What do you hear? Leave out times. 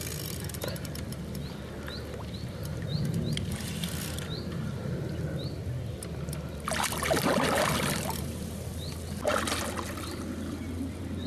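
A hooked fish splashing and thrashing at the surface of the water.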